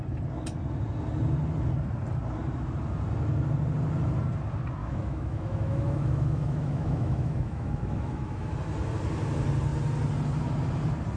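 Kenworth semi-truck's diesel engine running under way, heard from inside the cab as a steady low drone that swells slightly every couple of seconds.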